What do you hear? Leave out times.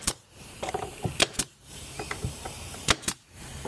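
Pneumatic brad nailer firing brads through a plywood panel into wooden rails.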